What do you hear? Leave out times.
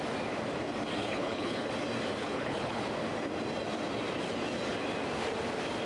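Autorack freight cars rolling past close by: a loud, steady noise of steel wheels running on the rails.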